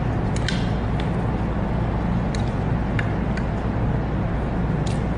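A disposable plastic spoon clicking and scraping in a dish of rice while eating, about seven sharp little clicks, the loudest just under half a second in, over a steady low hum.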